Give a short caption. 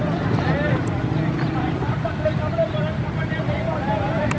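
Street noise: several people talking in the background over the steady low rumble of vehicle engines, with no train passing.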